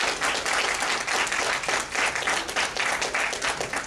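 Congregation applauding, a dense round of many hands clapping that dies away right at the end.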